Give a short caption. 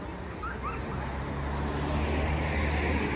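Road traffic: a vehicle passes on the road alongside.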